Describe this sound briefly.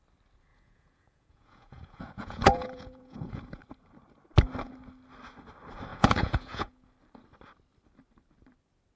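Handling noise on a body-worn action camera.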